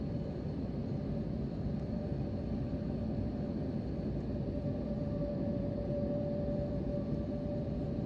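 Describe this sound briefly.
Airbus A321 cabin noise during taxi: a steady low rumble from the engines at idle and the airflow, with a constant mid-pitched whine running through it.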